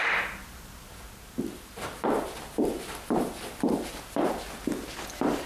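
A single hand clap at the very start, ringing briefly in the room. Then a woman's shoes walk steadily across a hard wooden floor, about two steps a second.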